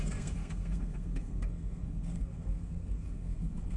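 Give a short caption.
A car driving, heard from inside the cabin.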